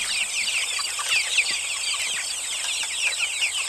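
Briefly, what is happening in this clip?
A flock of young chickens peeping continuously: many high, short, downward-sliding cheeps overlapping with no pause.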